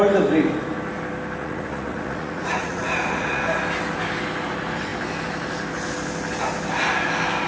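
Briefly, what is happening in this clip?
Steady hum and whir of electric fans in a large hall.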